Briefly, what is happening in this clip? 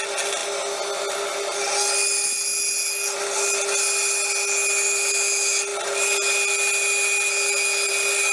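Jet variable-speed bandsaw running steadily, its blade cutting a 4 mm plate of 12C27 stainless steel along tight curves: a steady machine whine under a high, harsh scraping hiss from the cut.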